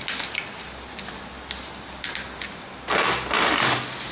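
Battery-operated Presu Wartburg 311 toy car's small electric motor whirring in two short spurts about three seconds in, driven from its wired hand control. A few light clicks come before it.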